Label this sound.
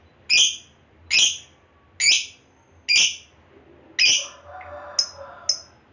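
lovebird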